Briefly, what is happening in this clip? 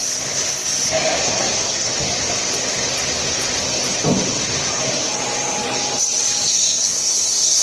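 CNC metal-spinning lathe running as its roller forms a spinning metal cake-pan blank over the mandrel: a steady hissing machine noise with faint whines, its tone changing abruptly a few times.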